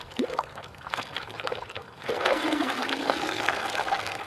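Hot scalding water in a pot sloshing and splashing as a slaughtered chicken is dunked and shaken in it by the feet to loosen its feathers for plucking. It is quieter splashing at first, then louder from about two seconds in as the bird is swished and lifted out with water pouring off it.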